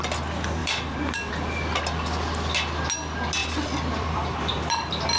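Ramen-shop kitchen clatter: a handful of sharp knocks and clinks of metal utensils and bowls, a few with a brief ring, over a steady low hum.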